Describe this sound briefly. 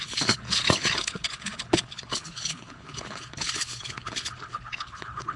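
Rustling, with sharp light clicks and rattles of a folding metal rack being unfolded and set up by hand.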